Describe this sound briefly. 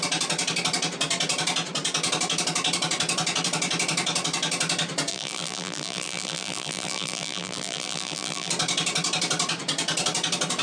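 Vintage steel-wheeled farm tractor's engine running steadily.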